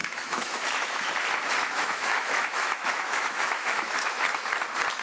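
Audience applauding, a steady patter of many hands clapping that fades away at the end.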